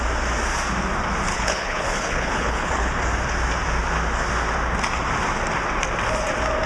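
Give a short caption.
Ice hockey rink sound during play: a steady rush of arena noise over a constant low hum, with skates on the ice and a few sharp clacks of sticks hitting the puck.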